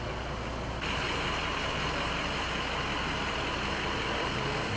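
Steady outdoor street noise with vehicle engines running, changing abruptly about a second in. A low engine hum grows louder near the end.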